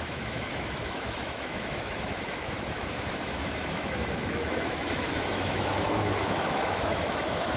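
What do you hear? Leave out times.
Heavy rain falling: a steady, even hiss.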